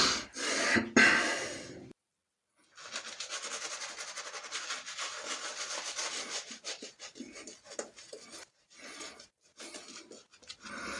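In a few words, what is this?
shaving brush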